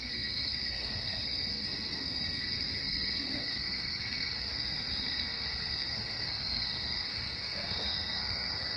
Soundscapes > Nature
Backyard cicadas
Cicadas, nighttime critters, and other evening noises from my backyard in Ann Arbor, MI. Recorded on my iPhone 15 Pro and edited in Logic Pro X.
field-recording, cicadas, summer, insects